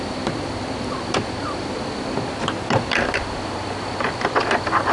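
Plastic clicks and snaps as a screwdriver pries the plastic trim piece behind the interior door handle of a Chevy Cruze front door panel. A few scattered ones come first, the loudest a little after three seconds, then a quick run of small clicks near the end.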